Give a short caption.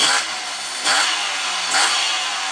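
Puch Maxi E50's single-cylinder two-stroke engine, newly rebuilt with a Polini kit, running on the stand.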